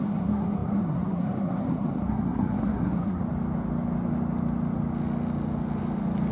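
A steady low mechanical hum, like an engine running at a constant speed, with a few faint clicks near the end.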